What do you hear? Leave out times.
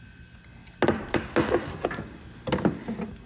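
Handling noise.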